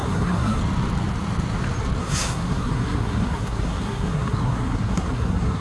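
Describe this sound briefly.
Motor scooter engines running at walking pace in slow, crowded motorbike traffic: a steady low rumble.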